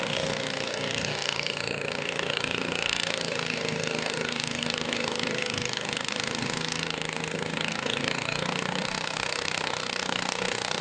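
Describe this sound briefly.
Cub Cadet garden tractor engine running hard under load as it pulls a weight-transfer sled, with the front wheels lifting. The sound is a steady, rough engine note with only slight wavers in pitch.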